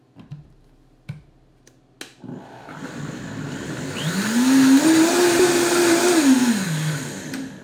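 Countertop blender pureeing simmered barbecue sauce. After a few light clicks as the lid goes on, the motor starts about two seconds in; its whine climbs in pitch as it speeds up, holds steady, then falls as it slows, and it stops near the end.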